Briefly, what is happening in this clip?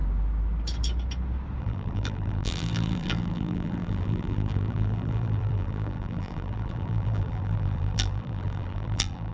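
Sharp metal clicks and taps of a combination wrench working a nut on a truck axle's air-spring mount, over a steady low engine rumble.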